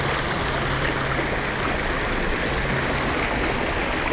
Klein Wall, Löcknitztal, Grünheide, Deutschland - sound of river Löcknitz
sound of the beautiful river Löcknitz, at village Klein Wall, near bridge
(Sony PCM D50, DPA4060)